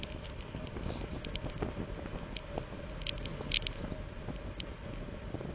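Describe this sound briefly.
Wind buffeting the microphone of a camera carried on a moving road bicycle: a steady low rumble. Sharp clicks and rattles are scattered through it.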